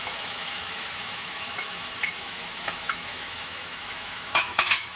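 Chopped onion and sliced canned mushrooms sizzling in butter in a stainless steel frying pan, a steady hiss with light crackles. About four and a half seconds in comes a short burst of loud scraping knocks as the pan is stirred.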